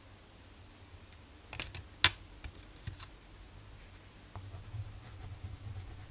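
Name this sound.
colored pencil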